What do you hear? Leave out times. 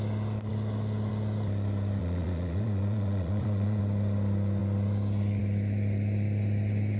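Railway rotary snowplow and its pushing locomotive running steadily while blowing snow: a constant low mechanical hum with a rushing hiss on top.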